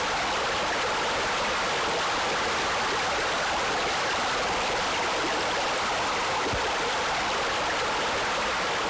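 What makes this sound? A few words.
running water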